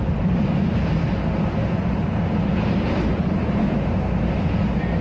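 Miami-Dade Metrorail train in motion, heard from inside the car: a steady, even running noise with a strong low hum.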